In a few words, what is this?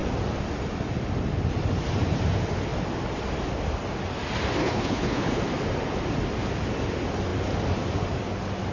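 waves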